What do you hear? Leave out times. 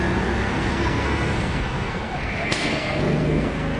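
Sodi 270cc four-stroke kart engine heard from on board.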